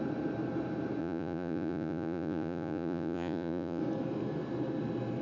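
Diesel heater running steadily, a rushing hum with several faint steady tones from its blower and burner. It is running on the output of its thermoelectric generator modules alone, with the battery disconnected.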